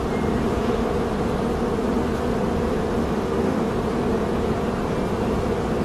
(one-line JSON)
{"title": "Botanischer Garten Oldenburg - bee hive", "date": "2018-05-27 15:50:00", "description": "bee hives revisited the other day, mics a bit more distant\n(Sony PCM D50, internal mics 120°)", "latitude": "53.15", "longitude": "8.20", "altitude": "7", "timezone": "Europe/Berlin"}